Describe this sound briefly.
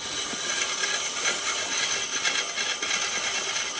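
Bandsaw cutting a curve through a slatted pallet-wood panel: a steady whine of the running saw under the rasping of the blade in the wood. The cutting noise drops briefly a few times.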